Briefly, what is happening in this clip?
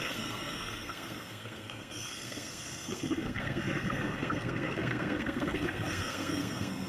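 A scuba diver breathing through a regulator, heard underwater.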